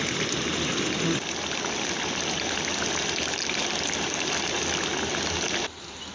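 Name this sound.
water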